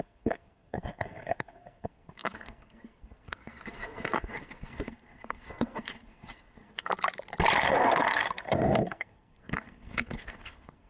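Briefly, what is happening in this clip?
Water sloshing and splashing with scattered knocks around a camera held in a shallow creek.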